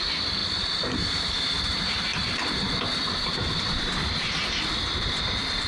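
A few faint, irregular clicks of an Allen key working in the brass service valve of a Pioneer mini-split outdoor unit as the valve is opened to release refrigerant into the line set, over a steady high-pitched whine.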